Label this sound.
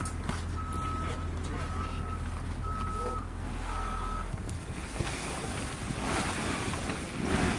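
reversing beeper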